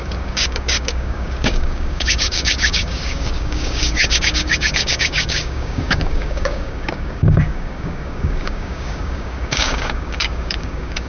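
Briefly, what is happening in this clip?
Objects being handled at close range: irregular clicks, knocks and rubbing, with jangling like keys, over a faint low steady hum.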